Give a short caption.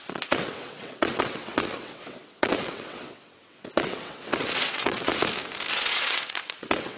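A Klasek 'Fireworks show 196' 196-shot fireworks cake firing shot after shot in quick succession: launch thumps and bursting stars.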